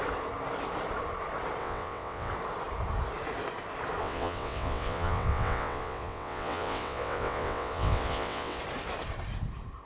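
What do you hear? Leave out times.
An Indian Railways WDP4 EMD diesel locomotive and its long rake of passenger coaches passing at speed, with the wheels clattering over the rail joints.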